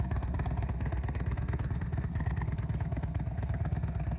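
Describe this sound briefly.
2003 Harley-Davidson Electra Glide Ultra Classic's fuel-injected Twin Cam 88 V-twin idling steadily.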